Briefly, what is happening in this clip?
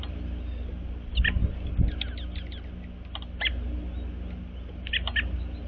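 Songbirds chirping: short high calls scattered throughout, some in quick runs, over a steady low hum.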